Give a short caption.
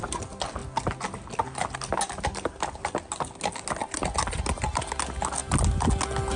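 Horses' hooves clip-clopping at a walk on a paved road, several horses' footfalls overlapping.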